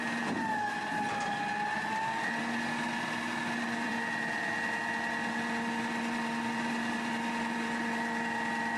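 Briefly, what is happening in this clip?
Automated side-loader garbage truck with an Amrep body running its hydraulics, with the engine revved: a steady whine while the arm holds a cart tipped over the hopper.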